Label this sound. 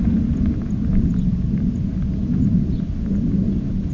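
bird chicks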